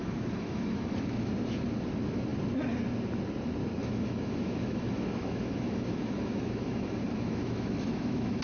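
Steady low background noise, with a sharp click about two and a half seconds in and another near the end.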